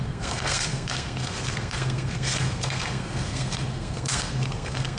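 Playing cards handled at a table: a few soft taps and flicks, with a sharper tap about four seconds in, over a steady low hum.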